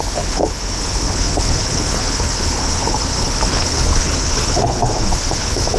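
Cicadas buzzing steadily in the trees in a continuous high chorus, over a low rumble. Scattered light clicks and knocks come through it, most of them near the end.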